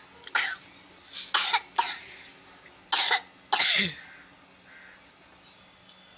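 A person coughing: a fit of about seven short coughs in three clusters, the last one longer and the loudest.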